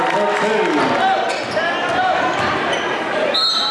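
Basketball game in a gymnasium: a ball bouncing on the hardwood and crowd voices throughout. Near the end a referee's whistle blows once, briefly.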